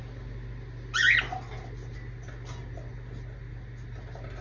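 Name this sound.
cockatiel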